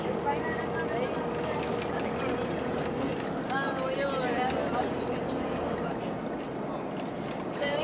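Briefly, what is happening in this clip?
Steady engine and road noise inside a moving coach bus.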